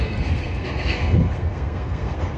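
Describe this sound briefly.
Freight train of covered hopper cars rolling past: a steady rumble and clatter of wheels on the rails.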